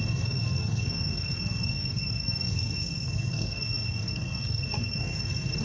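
Steady, high-pitched insect drone with an unchanging whine, over a low outdoor rumble; a faint click about four and a half seconds in.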